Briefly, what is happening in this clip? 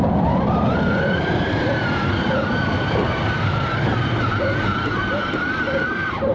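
Electric motor and gearbox of a ride-on toy Jeep whining as it drives through mud.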